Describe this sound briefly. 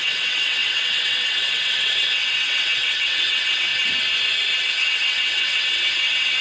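Steady high-pitched insect chorus, a buzzing trill that holds without a break.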